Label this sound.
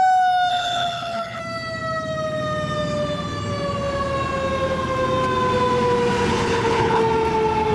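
fire truck siren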